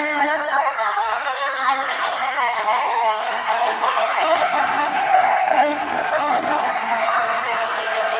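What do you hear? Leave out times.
Several fire engine sirens wailing at once, their rising and falling tones overlapping at different speeds.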